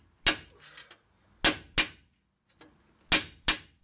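Hammer blows on a long steel chisel made from a cut-off T-post, driving the worn pinion bearing out of a Dana 60 front axle housing. About seven sharp metallic strikes, mostly in pairs, each ringing briefly.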